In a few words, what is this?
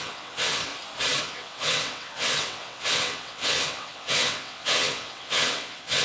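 steam locomotive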